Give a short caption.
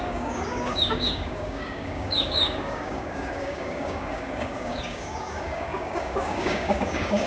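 A small flock of chickens clucking and calling as they feed, with clusters of short high chirps coming in bursts.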